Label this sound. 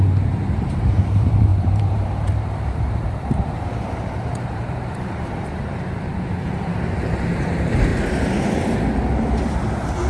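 pickup engine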